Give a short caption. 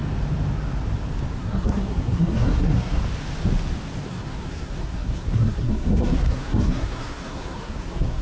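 Road traffic passing close by, several vehicles going by one after another with a low rumble and tyre noise that swells and fades.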